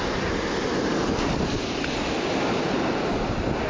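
Steady wind buffeting the microphone over surf washing up the beach.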